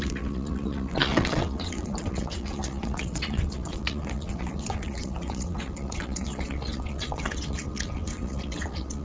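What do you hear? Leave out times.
Cats eating wet cat food from plates and bowls: faint, quick, wet chewing and lapping clicks throughout.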